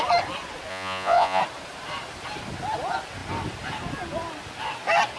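Grey domestic goose honking in short bouts of nasal calls, a second or two apart.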